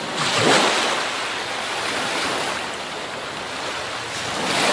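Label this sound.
ocean waves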